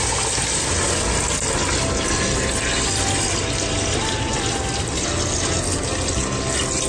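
A steady stream of water poured from a container into an aluminium cooking pot, splashing onto browned beef and oil, easing off near the end.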